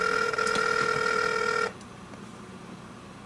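Telephone ringback tone heard over the phone line as a call is placed: one steady ring about two seconds long that starts just after the beginning and cuts off sharply.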